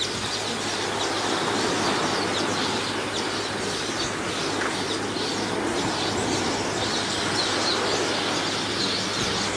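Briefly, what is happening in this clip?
Outdoor ambience: many small birds chirping over a steady hiss of background noise.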